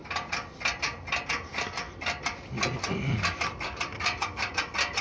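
Quick irregular clicking and rattling of a small snowblower engine's governor and throttle linkage as it is worked back and forth by hand, several clicks a second. The mechanic puts the linkage's stiffness down to the governor parts being dried out for lack of oil, which leaves the throttle stuck open at high idle.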